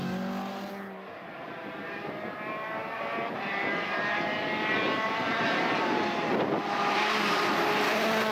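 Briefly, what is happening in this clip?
Rally cars, among them a Citroën DS3, driven hard past the spectators one after another. The engines rev up and drop back through gear changes, so the pitch keeps rising and falling.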